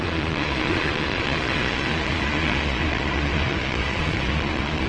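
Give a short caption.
Airbus A320neo's CFM LEAP-1A turbofans running steadily at low taxi thrust, a continuous jet rumble with a thin, high whine.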